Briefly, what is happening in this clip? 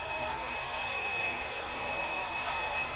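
Small travel hair dryer running steadily, a rush of air with a steady high whine, used to blow thin acrylic paint across a canvas.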